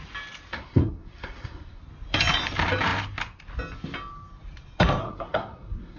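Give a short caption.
A Whiteline metal sway bar clanking and knocking against the car's underside as it is wiggled through into position under a Honda Civic, giving a run of sharp clinks and thunks at uneven intervals.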